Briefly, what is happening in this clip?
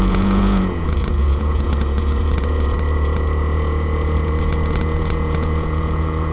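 Motorcycle engine and wind buffeting the microphone while riding.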